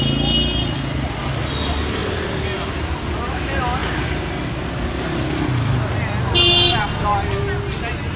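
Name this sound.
traffic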